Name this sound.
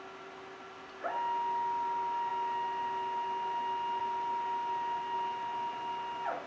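CNC router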